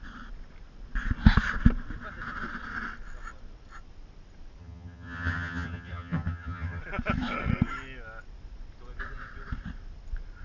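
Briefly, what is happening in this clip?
Spinning reel's drag squealing in short bursts as a hooked bluefin tuna pulls line against it.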